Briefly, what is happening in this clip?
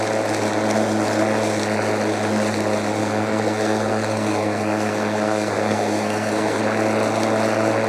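Greenworks G40LM41K2X 40V cordless lawn mower running as it is pushed across the lawn: its electric motor and spinning blade make a steady hum over a whirring rush.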